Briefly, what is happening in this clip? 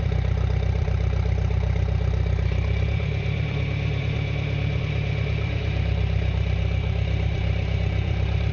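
John Deere 3010 tractor engine running steadily, heard up close from the operator's seat behind the exhaust stack.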